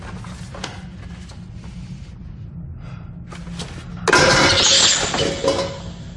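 Sudden loud crash of breaking glass about four seconds in, trailing off over a second or so. Before it there are only faint ticks and creaks.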